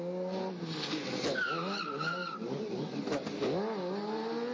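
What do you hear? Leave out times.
Sport motorcycle engine revving up and down again and again under stunt riding.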